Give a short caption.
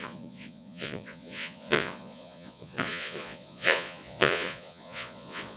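A spatula stirring a thick, dry mixture of grated pumpkin, cornmeal and coconut flakes in a plastic bowl.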